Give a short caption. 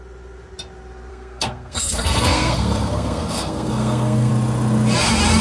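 John Deere compact track loader's diesel engine running quietly.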